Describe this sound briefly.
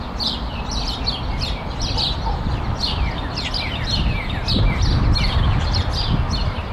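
Small birds chirping continuously in the surrounding trees, a dense run of short high chirps at a faint level.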